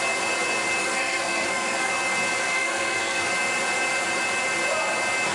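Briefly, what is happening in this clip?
Steady din of factory process machinery, electric motors and pumps running continuously, with a constant high whine over the running noise.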